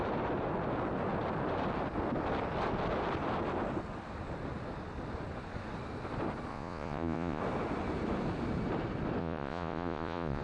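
Wind buffeting the microphone: a loud, rough rush that eases off for a few seconds midway and picks up again near the end.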